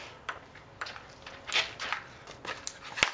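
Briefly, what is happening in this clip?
Ping-pong ball clicking off paddles, the table top and the concrete driveway in a fast, irregular rally.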